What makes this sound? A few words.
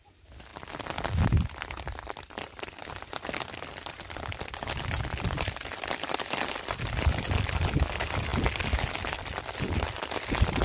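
rain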